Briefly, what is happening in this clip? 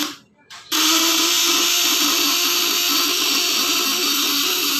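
Home-built electric fish shocker's vibrating contact-breaker points (platina) running on 24 V with the points screwed tight, giving a loud, steady, crackling buzz.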